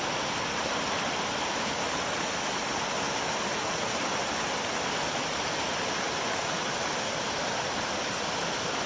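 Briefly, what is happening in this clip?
Rain-swollen creek rushing over rock cascades and rapids: a steady wash of white water.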